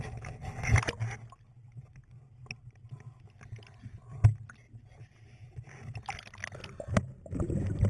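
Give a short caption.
River water heard through a diver's underwater camera.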